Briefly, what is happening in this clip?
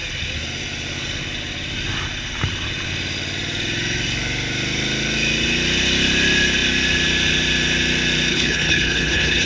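Polaris Sportsman XP 1000 ATV's twin-cylinder engine running under way.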